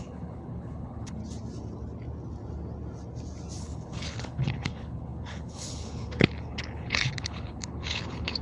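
Scattered light metal clicks and scrapes as the oily crankshaft and connecting rods of an opened two-piston AC compressor are moved by hand, with one sharper click about two-thirds of the way through, over a steady low hum.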